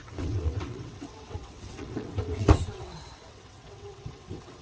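Kitchen handling noises: soft bumps and rustling, with one sharp knock about halfway through.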